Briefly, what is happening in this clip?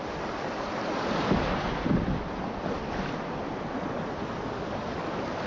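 River water rushing steadily over shallow gravel rapids around a moving canoe, with wind on the microphone and a few brief louder moments.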